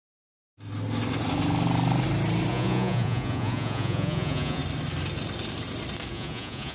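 Stick (arc) welding on a steel drum: a crackling, hissing arc over a steady low buzz, starting suddenly about a second in.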